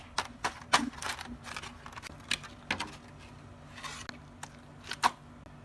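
Clear plastic blister tray crackling and clicking as rubbery squishy toy figures are pressed out of it, a scattering of sharp clicks. Near the end comes a short snip of scissors cutting into a toy's soft arm.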